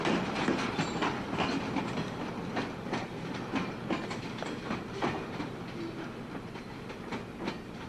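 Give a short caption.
Freight cars rolling along the track, their wheels clacking over rail joints in a run of sharp irregular clicks over a rumble. The sound fades steadily as the train moves away.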